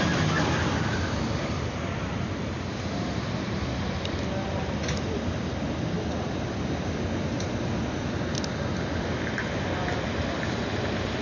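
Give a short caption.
A PKP Intercity EU07 electric locomotive rolling slowly past during shunting.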